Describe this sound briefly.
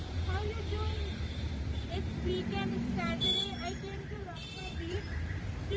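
Steady low street-traffic rumble with voices talking over it.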